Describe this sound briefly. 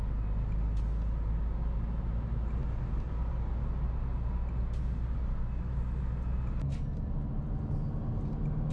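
Škoda Octavia II with its 1.9 TDI diesel engine being driven, heard from inside the cabin: a steady low engine drone over tyre and road noise.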